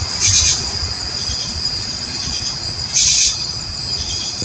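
Chorus of night insects such as crickets, a steady high-pitched trill, with a nearby insect giving two short, louder buzzy calls, about half a second in and again about three seconds in.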